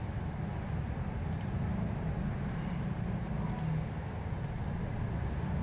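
Scattered sharp computer mouse clicks as drawing tools and a colour are picked in a paint program: a quick cluster at the start, then single clicks every second or two. Under them runs a steady low background hum.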